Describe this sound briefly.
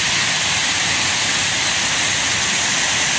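Steady rushing of river water pouring over a concrete weir, a continuous loud hiss with no breaks.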